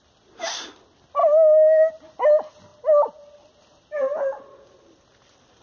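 Hunting dog baying on a paca's trail: one long drawn-out bay, then three short barks.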